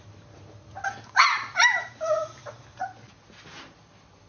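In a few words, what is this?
puppy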